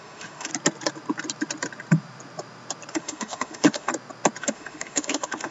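Typing on a computer keyboard: quick, irregular runs of key clicks, broken by a short pause a little over one and a half seconds in.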